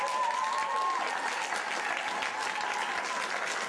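Audience applauding at the end of a dance number, a dense clatter of clapping hands. A single voice calls out over it in the first second or so.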